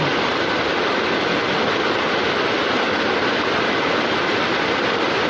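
Water rushing and splashing down a rocky waterfall cascade close by, a steady loud rush.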